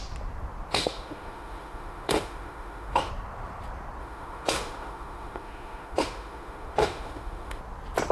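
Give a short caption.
Hultafors Hunter's Axe chopping the branches off a felled tree trunk.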